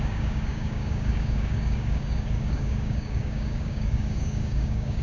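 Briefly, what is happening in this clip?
Steady low rumble of an idling car, heard from inside the cabin.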